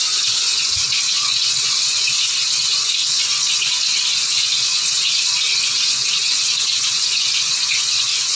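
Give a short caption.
Potato fries deep-frying in a pan of hot oil: a steady sizzle that slowly grows fainter.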